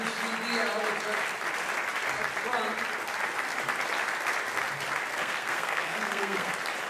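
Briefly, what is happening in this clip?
Audience applauding steadily as the piece ends, with a few voices calling out over the clapping.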